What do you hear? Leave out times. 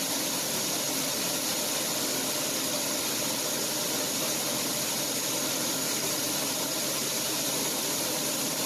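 Claas combine harvester running steadily while unloading, its auger pouring a continuous stream of grain into a grain cart: an even, unbroken machine noise with no letup.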